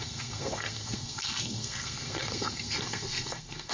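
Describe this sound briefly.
Close-miked eating sounds: a person biting, chewing and crunching food.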